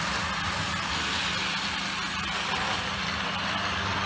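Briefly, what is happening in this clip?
HO-scale AHM Rivarossi Bowker steam locomotive with a cab-mounted motor running around a small loop of brass track with its passenger cars, a steady motor and wheel-on-rail sound.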